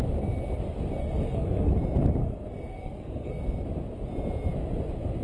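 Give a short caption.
Wind rushing over the microphone of a paraglider in flight, swelling and easing, with a variometer's short high beeps in runs underneath: the beeping of a glider climbing as it circles in a thermal.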